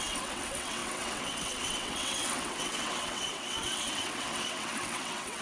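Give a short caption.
Outdoor crowd chatter, many voices at once with no clear words, running steadily, with thin high squealing tones coming and going over it.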